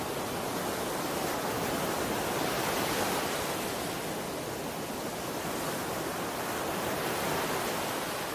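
Steady rushing noise, swelling slightly about three seconds in and again near the end.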